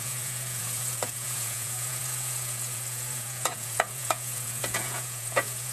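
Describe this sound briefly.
Chopped garlic, onion and tomato sizzling in oil in a pot while a metal ladle stirs and presses them. Sharp clicks of the ladle against the pot come scattered throughout, over a steady sizzle.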